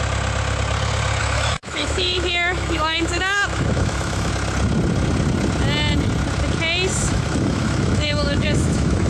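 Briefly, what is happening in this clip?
Case 580E backhoe loader's diesel engine running steadily at idle.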